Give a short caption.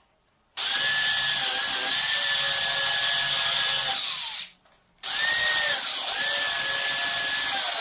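Corded electric drill boring into the wooden edge of a door to make the pocket for a mortise lock.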